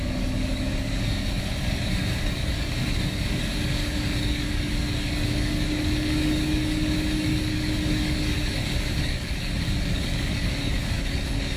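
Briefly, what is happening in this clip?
A vehicle engine running at cruising speed, its pitch drifting slowly up and down, under heavy low rumbling wind and road noise.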